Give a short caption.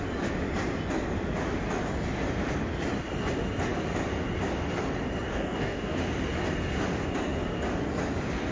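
R160 subway train running past close alongside in the tunnel, a loud steady rumble with the wheels clicking over rail joints.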